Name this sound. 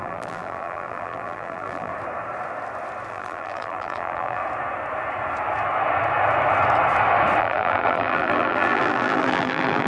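jet airliner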